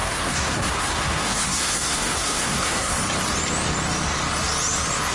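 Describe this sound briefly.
Several 1/10-scale electric RC touring cars racing on an asphalt track.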